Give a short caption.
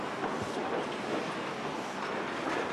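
Train coaches rolling on the rails, heard from a carriage window: a steady rumble with wheels clicking and clattering over rail joints.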